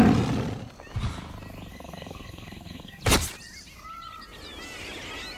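Low steady rumble of a coach's engine heard from inside the passenger cabin, opened by a loud burst, with a sharp knock about three seconds in and wavering high sounds near the end.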